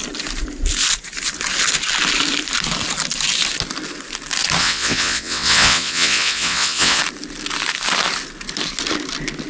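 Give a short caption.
Irregular crunching and rustling in snow: footsteps and gear and cut logs being handled, in uneven bursts with no steady tone.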